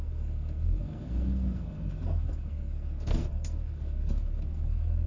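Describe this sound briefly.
Cummins inline-six turbo diesel of a 2008 Dodge Ram 2500 running, a steady low rumble heard from inside the cab.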